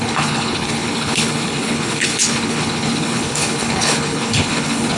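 A few small clicks and taps, about seven in five seconds with the sharpest about two and a half seconds in, as makeup containers and tools are picked up and handled, over a faint steady hum.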